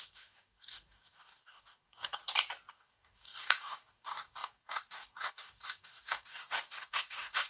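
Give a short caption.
Scissors snipping through paper, in several runs of quick short cuts with pauses between.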